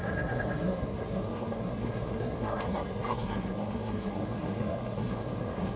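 Steady low hum of a train standing at a station platform, heard from inside the carriage, with faint distant voices about two and a half seconds in.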